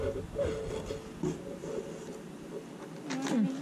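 Paperback workbooks being handled and slid about, with paper rustling and a click, under faint voices. A short vocal sound comes near the end.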